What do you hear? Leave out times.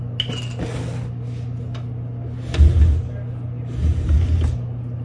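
A woman drinking in gulps from a plastic bottle.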